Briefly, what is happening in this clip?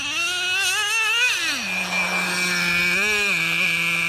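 Nitro-powered Traxxas Jato RC truck's small glow engine revving up and down in quick swoops as it races.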